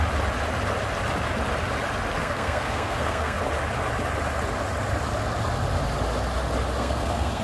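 Floodwater gushing out of a corrugated drain pipe into a stream: a steady rush of white water, the drain running at full capacity.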